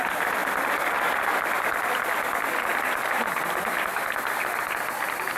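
Audience applauding: a dense, continuous patter of hand claps that eases slightly toward the end.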